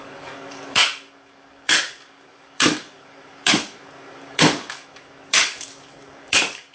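A hammer smashing the burnt, melted remains of a plastic alarm clock on a concrete floor: eight sharp blows, about one a second.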